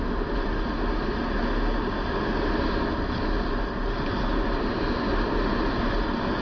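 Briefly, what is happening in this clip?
Off-road vehicle running along a dirt road.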